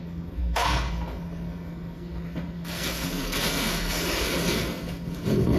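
Unpacking noise: one sharp plastic click about a second in, then rustling of plastic wrapping and handling as a vacuum cleaner hose is pulled out of its box.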